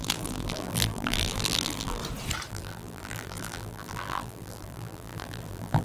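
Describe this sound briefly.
Orange halves pressed and twisted by hand on a plastic manual citrus juicer, with wet squishing and crackling of pulp and peel against the reamer.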